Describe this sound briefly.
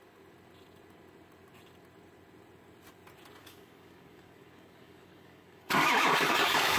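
Ford 7.3L Power Stroke V8 turbo-diesel cold start.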